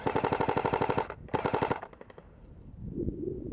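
Airsoft rifle firing on full auto: a rapid burst of about a second, then a shorter burst of about half a second.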